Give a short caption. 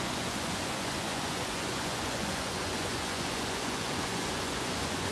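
Steady rush of water, an even hiss without a break.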